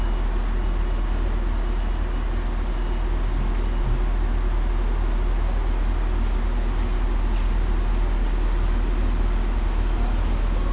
bahnhof lichtenberg, Berlin, germany - departure
take the night train to budapest.
on the platform.
2 x dpa 6060.
29 June, 19:47